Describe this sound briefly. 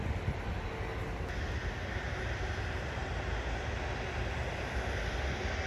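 Steady road and vehicle engine noise.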